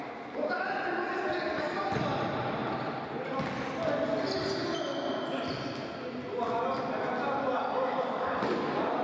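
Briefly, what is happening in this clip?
Indoor futsal being played in a large echoing sports hall: players' voices calling out over the sharp thuds of the ball being kicked and bouncing on the hard court.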